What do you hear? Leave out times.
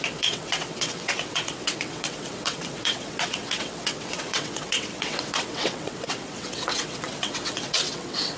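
Apples slapping into bare palms as they are juggled.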